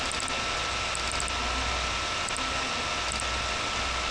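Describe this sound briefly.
Computer mouse clicking in short runs of two to four quick clicks, several times, over a steady hiss with a faint steady whine.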